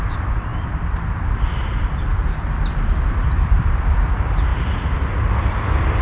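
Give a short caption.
Steady low outdoor rumble.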